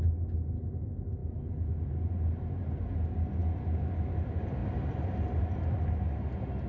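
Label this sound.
car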